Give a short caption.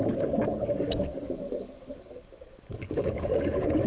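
Scuba diver breathing through a regulator underwater: a short, thin hiss on each inhale.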